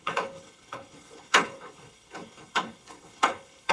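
A screw on a miter saw's spindle guard being tightened by hand with a tool: a string of sharp clicks, unevenly spaced at roughly two a second.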